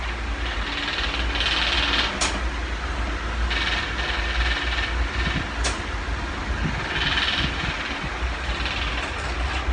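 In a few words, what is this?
petting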